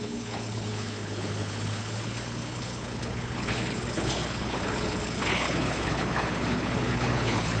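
Roadworks in a narrow street: an engine running steadily with a low hum, with scattered knocks and clatter as workmen handle wooden pallets.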